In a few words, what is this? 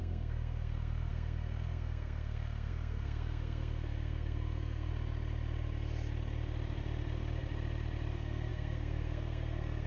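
motorcycle engine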